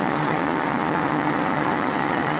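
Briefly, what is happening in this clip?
Steady in-flight cabin noise of an Airbus A320-232 at altitude: an even rush of airflow and engine noise with a steady low hum underneath.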